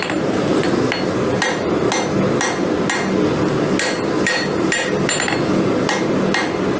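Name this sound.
hammer on anvil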